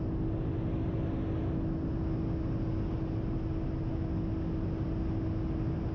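Acura TL SH-AWD's 3.7-litre V6, fitted with a J-pipe and Borla mufflers, running at a constant pitch under loud, steady wind and road noise at speed. It cuts off suddenly near the end.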